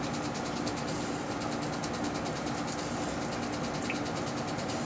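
Steady hum of workshop machinery: a motor running with a couple of steady low tones under an even hiss.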